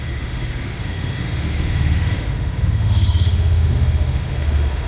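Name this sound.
rumble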